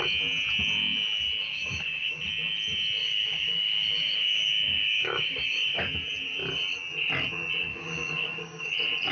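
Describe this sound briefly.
Pigs, a sow and her piglets, grunting and squealing, with scattered knocks, over a steady high-pitched drone.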